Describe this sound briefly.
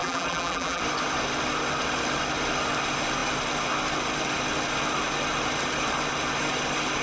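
Monarch engine lathe turning a chrome-plated steel roller, the tool cutting under coolant: a steady hiss over the machine's running hum.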